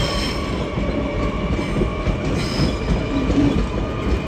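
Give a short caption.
Railway wheels squealing against the rails as a train rolls over curved track.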